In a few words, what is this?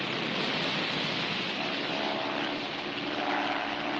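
forest fire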